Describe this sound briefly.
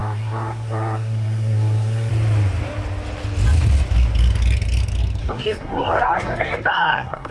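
Loud car engines revving and accelerating hard, pitch rising as they pull.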